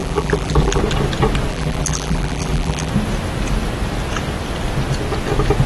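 Raccoons crunching and chewing Doritos tortilla chips close to the microphone: irregular crisp crunches and small clicks, with a cluster about half a second in and another near the end.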